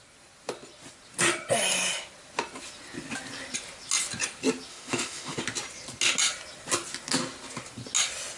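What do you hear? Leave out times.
Steel tyre levers clinking and knocking against the chrome spoked rim of a motorcycle front wheel as the tyre is levered off by hand.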